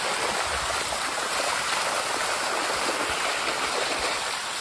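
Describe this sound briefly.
Shallow waterfall water rushing and splashing over calcium-carbonate rock close by, a steady noise.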